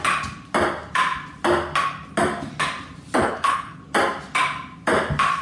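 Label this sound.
ping-pong ball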